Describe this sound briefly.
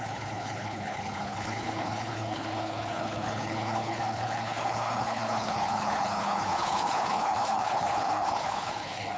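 Diesel engine of a Mitsubishi light truck running under load as it crawls through deep mud.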